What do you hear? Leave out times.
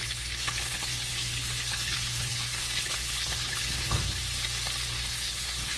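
Hybrid striped bass fillets searing in hot oil in a cast iron skillet: a steady frying sizzle.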